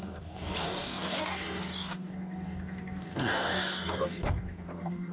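Boat motor running steadily with a low, even hum. A few handling knocks and scrapes come through over it, the loudest a sharp dull thump a little before four and a half seconds in.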